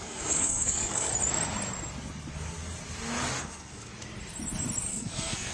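Road traffic: cars and school buses driving past one after another, the noise swelling and fading with each pass. A brief high squeal comes about half a second in and again near the end.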